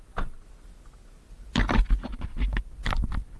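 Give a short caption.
Handling noise as a person climbs into a pickup truck's cab and settles into the driver's seat: a couple of isolated clicks.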